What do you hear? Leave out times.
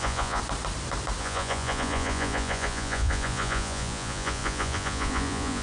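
Uni Pin fineliner tip tapping on sketchbook paper, stippling dots.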